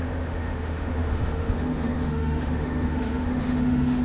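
A running motor humming steadily: a low rumble under a few constant tones, one of which grows stronger about a second in. A few faint ticks sound over it.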